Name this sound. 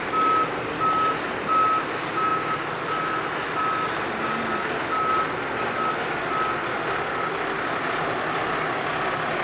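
backup alarm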